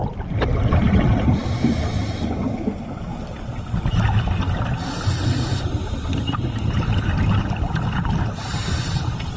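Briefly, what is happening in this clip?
Scuba diver breathing through a regulator, heard underwater.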